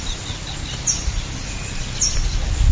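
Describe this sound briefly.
Outdoor ambience of birds calling.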